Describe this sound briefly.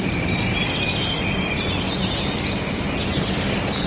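Many small birds chirping and singing together in a dawn chorus, with short trills and calls overlapping throughout, over a steady background hum.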